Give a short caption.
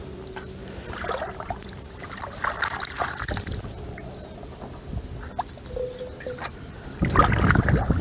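Hands squelching and splashing in shallow muddy water, with scattered small splashes and drips.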